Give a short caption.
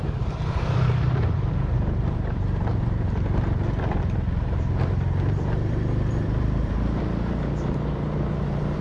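Motorcycle engine running steadily at riding speed, with scattered short knocks and rattles as it rides over a cracked, rough road.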